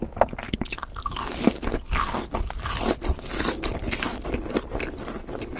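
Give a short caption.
Close-miked biting and chewing of Hot Cheetos-crusted fried food, including a corn dog on a stick: a dense run of crunches from the crumb coating.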